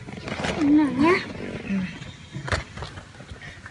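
A person's voice making one short sound with a wavering pitch about a second in, followed by a sharp click a little before three seconds.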